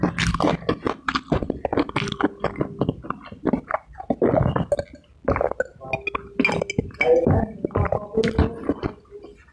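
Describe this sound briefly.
Close-miked eating by hand: chewing, lip-smacking and crunchy bites of spicy chicken necks, tofu and rice.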